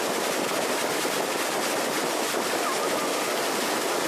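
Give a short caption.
Motorboat under way on a river.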